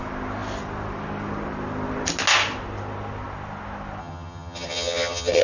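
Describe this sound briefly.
A slingshot test rig with latex bands fires: a sharp snap as the bands are released.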